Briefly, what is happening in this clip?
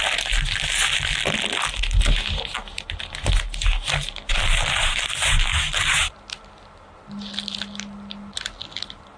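Greaseproof paper crinkling and rustling as a rice roll is wrapped up in it, in long stretches with short breaks.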